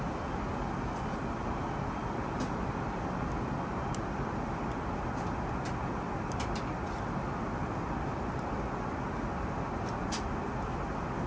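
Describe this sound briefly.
Steady low roar of an Airbus A380 cabin in flight, airflow and engine noise, with a few faint clicks.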